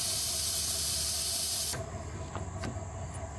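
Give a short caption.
A trailer's crank tongue jack being wound by hand, with faint steady ticking and grinding.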